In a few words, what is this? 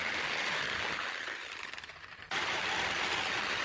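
jigsaw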